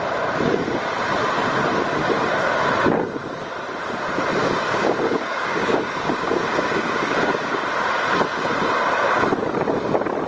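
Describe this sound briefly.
Airbus A321neo's Pratt & Whitney geared turbofan engines as the airliner climbs away after takeoff: a steady jet rumble, with irregular low buffeting underneath.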